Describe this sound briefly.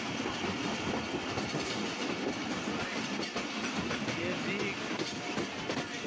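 Passenger train running along the track, heard from aboard a carriage: a steady, loud rattle and clatter of the wheels over the rails, with many irregular clicks.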